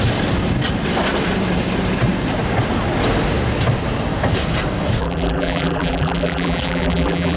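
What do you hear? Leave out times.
Passenger coaches of a long-distance train rolling past close by at speed: a steady loud rumble and hiss of wheels on rails, with wheel clicks throughout.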